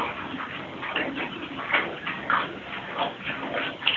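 Horse eating, with faint repeated lip smacks and chewing clicks about twice a second.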